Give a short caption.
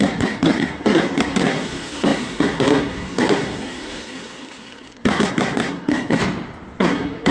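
A consumer firework cake firing shot after shot.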